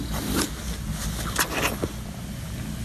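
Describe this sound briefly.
Puppy squirming on a blanket: soft rustling and scraping of fabric over a steady low rumble.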